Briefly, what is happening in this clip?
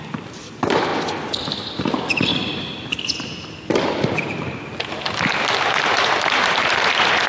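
Tennis rally on an indoor hard court.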